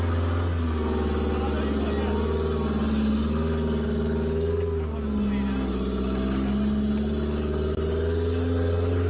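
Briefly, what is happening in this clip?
Rock buggy's engine working under load as it crawls up a steep rock face, its pitch rising and falling with throttle and dipping briefly several times.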